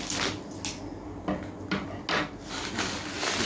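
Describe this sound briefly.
Bubble-wrap packaging crinkling and rustling as it is handled and pulled off, with scattered sharp clicks.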